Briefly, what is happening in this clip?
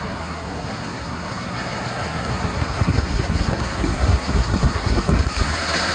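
Caterpillar wheel loader's diesel engine idling steadily.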